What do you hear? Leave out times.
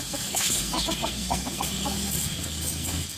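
Chickens foraging in dry leaf litter: short clucks and rustling, crackling leaves.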